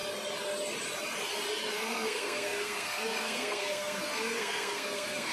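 Green stick vacuum cleaner running steadily as its nozzle is pushed over artificial grass turf, its motor whine wavering slightly in pitch.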